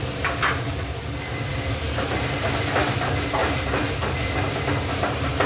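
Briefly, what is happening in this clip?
Stir-fry in a wok over a high gas flame: the food sizzles and hisses hard in three loud stretches while a ladle scrapes and tosses it in quick strokes, easing off in between. A couple of sharp ladle knocks on the wok fall in the quieter gaps, over a steady low rumble.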